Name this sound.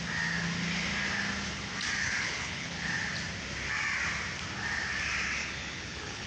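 crow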